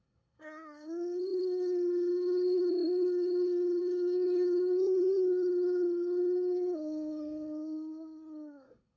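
Saint Bernard howling: one long howl held on a steady pitch, dropping to a lower note about six and a half seconds in and falling away near the end.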